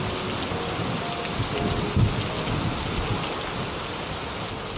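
Steady rain falling, an even hiss, with a short low thud about two seconds in.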